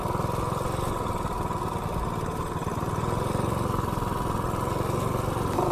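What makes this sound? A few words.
mini bike engine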